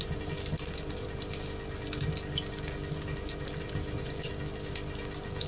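Wood fire burning down to coals in a brick stove's firebox, crackling faintly: scattered sharp pops and ticks over a low steady hum.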